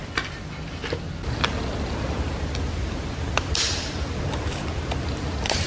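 Scissors snipping through plastic shrink wrap on a small wrapped pack: two sharp snips about two seconds apart, the first followed by a brief crinkle of the plastic. Faint clicks and rustles of handling come before them.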